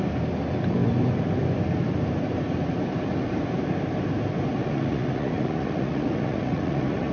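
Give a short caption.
Steady road and engine rumble inside a moving car.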